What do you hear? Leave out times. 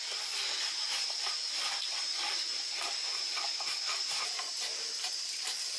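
Food sizzling as it fries in a pan while it is stirred, with the spoon scraping and knocking against the pan.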